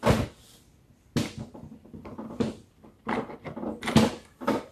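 Plastic and metal parts of an electric sander being fitted together by hand: a run of irregular clicks, knocks and scrapes as the motor's end piece is pushed into the plastic housing.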